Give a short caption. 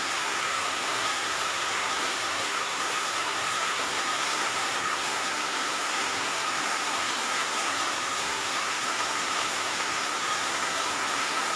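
Steady heavy rain pouring down, an even hiss with no let-up, with a steady high-pitched tone running through it.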